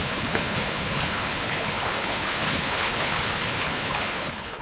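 Heavy storm: rain pouring and strong wind blowing through trees, a loud, steady, dense hiss that fades out near the end.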